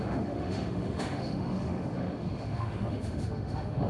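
Electric suburban train heard from inside the carriage while moving: a steady low rumble of wheels on track, with a few sharp clicks, one about a second in and a couple more late on.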